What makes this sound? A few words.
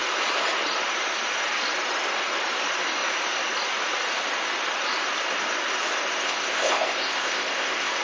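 stream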